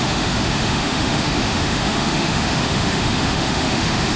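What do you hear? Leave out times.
River Clyde waterfall and rapids in spate after heavy rain: a steady, full rush of falling and churning water.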